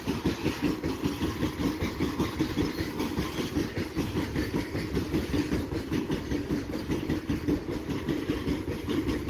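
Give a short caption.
Fully loaded freight train's covered open wagons rolling past close by.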